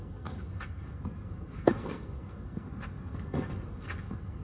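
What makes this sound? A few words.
tennis ball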